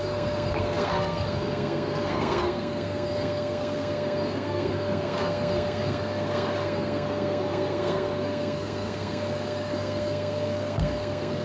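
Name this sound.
electric motor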